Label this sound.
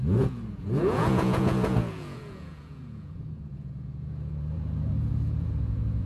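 car engine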